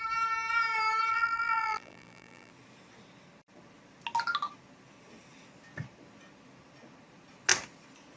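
A cat's long, steady meow, held for about two seconds, then cut off abruptly. After it, near quiet, broken by a brief higher call about halfway through and a sharp click near the end.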